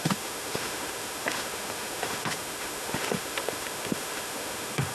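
Footsteps of a hiker in boots on a stony dirt path, with a wooden walking staff planted on the rocks: irregular sharp crunches and knocks, the loudest one about five seconds in.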